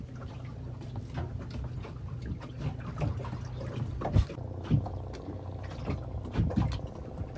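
Water slapping against a small boat's hull, with scattered knocks and bumps of someone moving about on board over a steady low hum.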